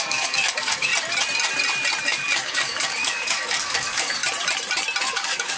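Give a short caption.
A crowd banging pots, pans and lids in a protest cacerolada: a dense, continuous metallic clatter of many rapid, overlapping strikes.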